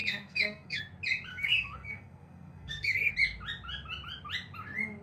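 Cockatiel chirping in quick runs of short, down-sliding whistled notes, about three a second, with a brief pause about two seconds in.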